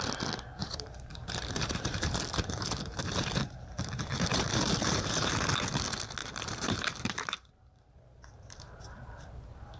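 Close rustling and crinkling handling noise on the phone's microphone, cloth and hands rubbing against it in irregular bursts, stopping abruptly about seven seconds in.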